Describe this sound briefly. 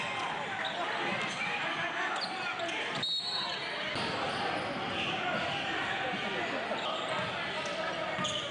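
Live game sound in a large gym: many voices of spectators and players talking and shouting, echoing in the hall, with a basketball bouncing on the hardwood court.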